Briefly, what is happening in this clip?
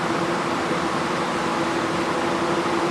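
Montréal Métro AZUR (MPM-10) rubber-tyred train running steadily through a tunnel, heard from inside the car: an even rumble and rush of tyres and air with a faint steady hum from the motors.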